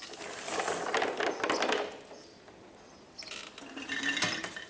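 Small hard pellets clattering and rattling as they are handled and poured into a glass jar on a scale. It comes in two spells, the second starting about three and a half seconds in, and cuts off abruptly near the end.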